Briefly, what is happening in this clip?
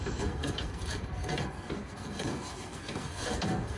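Hands handling a thin tie against the steel frame of a folding truck-bed ladder as it is tied on: irregular short scrapes, rubs and light clicks.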